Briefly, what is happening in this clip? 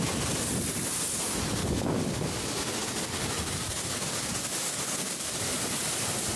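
Typhoon storm-surge waves breaking and washing over a seawall in strong wind, with wind buffeting the microphone. The noise is steady.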